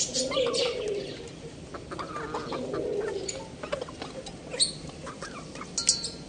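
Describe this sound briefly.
Chickens clucking on and off, short calls scattered through, with sharp ticks here and there.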